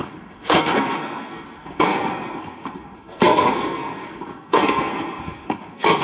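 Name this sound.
tennis ball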